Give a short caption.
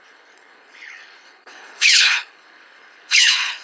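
Red-billed chough flight calls.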